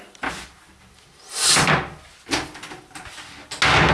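Wooden built-in wardrobe doors being handled and shut: a brief swish about halfway through, a few light knocks, then a sharp clack of a door near the end.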